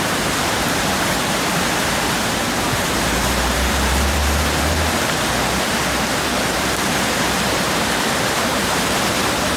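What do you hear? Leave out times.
Fast creek water rushing through rapids: a steady, even hiss of whitewater.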